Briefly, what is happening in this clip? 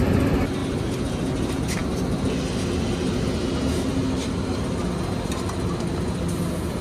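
Steady low mechanical hum.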